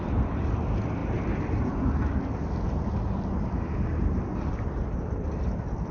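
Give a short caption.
Steady hum of distant road traffic, an even rumble with no separate events.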